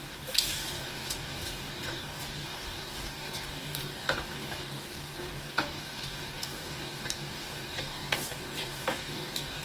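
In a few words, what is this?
pouring water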